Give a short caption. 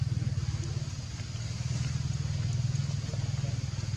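Low engine rumble of a motor vehicle such as a motorcycle.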